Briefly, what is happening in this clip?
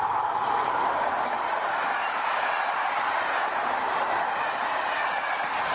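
Electric passenger train passing close by at speed: a steady, loud rush of wheels on the track.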